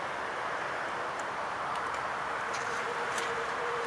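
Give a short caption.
Steady outdoor background noise, with scattered light clicks and taps from fishing tackle being handled at the rod rack.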